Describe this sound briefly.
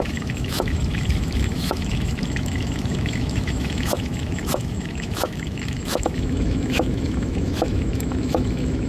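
Cleaver chopping vegetables on a wooden cutting board.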